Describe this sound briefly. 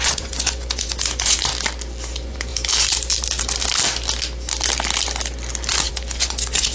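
Foil wrapper of a Digimon Card Game booster pack crinkling and tearing as it is opened by hand: a run of irregular crackles.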